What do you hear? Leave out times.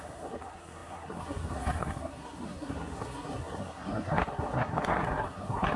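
Wind buffeting the microphone while riding a motorbike, with the bike's engine running steadily underneath.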